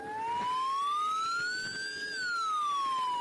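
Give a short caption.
Fire truck siren wailing loudly.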